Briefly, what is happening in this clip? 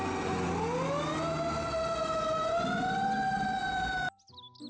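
Fire engine siren wailing over a low rumble.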